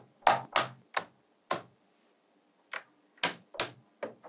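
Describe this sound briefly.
Small magnetic balls clicking and snapping together one by one as a structure is built, sharp single clicks throughout.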